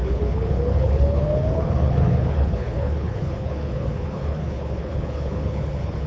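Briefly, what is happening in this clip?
Cabin sound of a New Flyer Xcelsior XD60 articulated diesel bus under way: a steady low drivetrain rumble.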